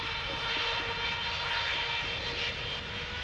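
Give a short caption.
Jet airliner engines spooling up to take-off thrust.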